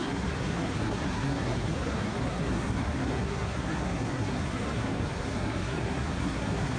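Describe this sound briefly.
Ocean surf breaking against a rocky shore, a steady rushing wash of waves, with some wind noise on the microphone.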